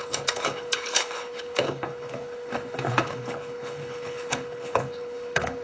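Plastic clicks and knocks as a white Banshee fire alarm sounder is twisted back onto its mounting base, irregular at first, with the loudest knocks near the end as it seats.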